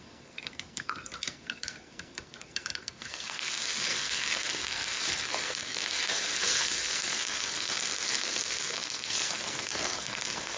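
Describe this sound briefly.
Scattered light kitchen clicks and taps.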